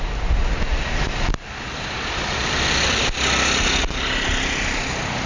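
Rolls-Royce Trent 1000 jet engines of a Boeing 787-9 taxiing at low thrust, a steady rush, swelling briefly louder about three and a half seconds in. Wind buffets the microphone with a low rumble and a couple of thumps.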